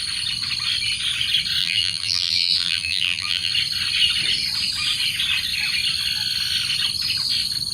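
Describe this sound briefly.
Outdoor dawn-chorus-like ambience: many birds chirping and calling with short gliding notes, over a steady high-pitched insect drone such as cicadas or crickets.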